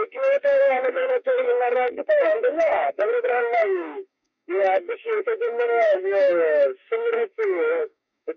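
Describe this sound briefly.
Speech only: a person talking over a telephone line, the voice thin and narrow-band, with a few short pauses.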